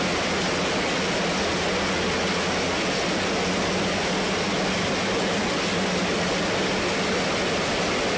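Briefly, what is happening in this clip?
Heavy rain falling on a fabric canopy tent overhead: a loud, steady, dense patter with no break.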